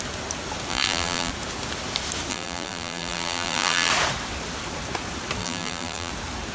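Wood campfire crackling with faint scattered ticks and one sharp, loud pop about half a second in. A brief soft rush of noise swells and fades around three and a half seconds in.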